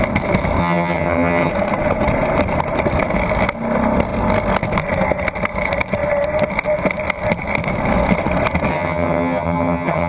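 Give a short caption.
Summer toboggan (alpine coaster) sled setting off and rolling along its track.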